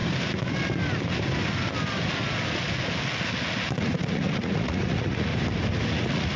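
Fireworks display: a steady crackle and rumble from bursting aerial shells and ground fountains, cut by sharp bangs of shells going off, a cluster about three and a half to four and a half seconds in and the sharpest near the end.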